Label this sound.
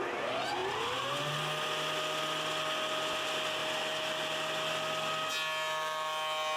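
spindle moulder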